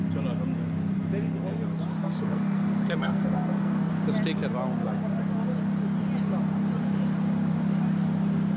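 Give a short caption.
A loud, steady low hum throughout.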